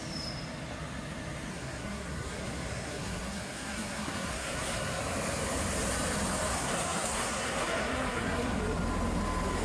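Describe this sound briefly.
GWR Class 165 Turbo diesel multiple units at a station platform.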